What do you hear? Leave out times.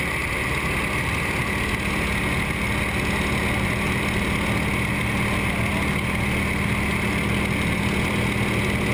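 Nine-cylinder radial engine and propeller of an aerobatic trainer running steadily in flight, heard from inside the cockpit as a constant drone.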